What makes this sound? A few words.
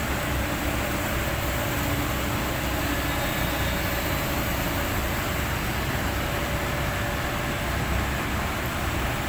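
construction machinery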